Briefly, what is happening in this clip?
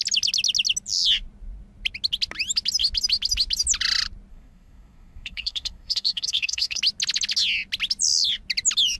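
A canary singing: long phrases of fast, high trills and chirps.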